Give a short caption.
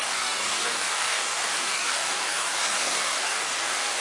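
Vertical jet water fountain: water shooting up and spray falling back, a steady rushing splash.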